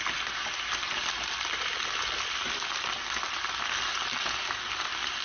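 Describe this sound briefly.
Sliced onions with soy sauce sizzling in an oiled frying pan as they are tossed with two spatulas, with light clicks and scrapes from the spatulas.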